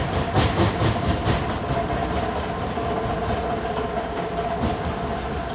Camborne, Cornwall, UK - Industrial Stone Breaker
I was taking a walk in the woods and came across a piece of land that was being cleared, there was a massive piece of machinery that was being fill with boulders which then turned them into smaller rocks, I was around 50 metres away. Recorded with DPA4060 microphones and a Tascam DR100.